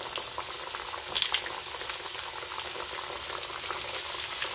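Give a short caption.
Flour-dredged chicken wings deep-frying in hot oil.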